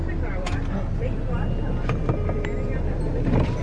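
Low, steady rumble of an SUV idling, heard from inside the cabin, with scattered clicks. A steady single tone sets in near the end.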